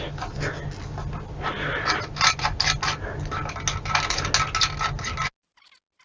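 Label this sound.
shorting link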